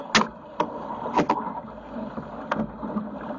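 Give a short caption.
Sigma 8 metre racing yacht sailing through chop: a steady rush of water along the hull with wind, broken by frequent irregular sharp slaps and knocks.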